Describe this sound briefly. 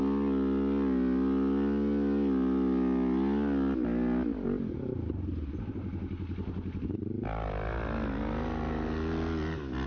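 Quad bike engine revving hard under load on a sand hill climb, its pitch rising and falling repeatedly as the throttle is worked, dipping briefly several times.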